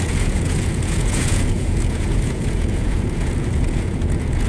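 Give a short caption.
Heavy rain falling on a flooded yard.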